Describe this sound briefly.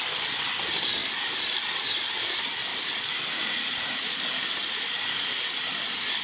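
Angle grinder fitted with a sanding disc running at speed and sanding a pallet board: a steady high whine over the hiss of abrasive on wood.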